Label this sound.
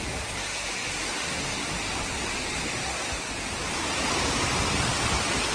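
waterfall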